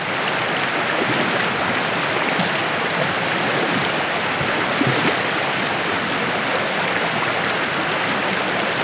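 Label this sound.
river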